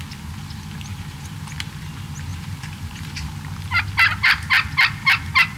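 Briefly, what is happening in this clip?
Turkey calling.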